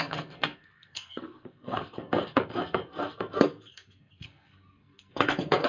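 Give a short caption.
Steel tailor's shears cutting through fabric.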